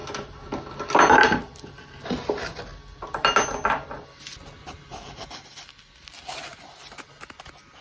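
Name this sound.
hand tools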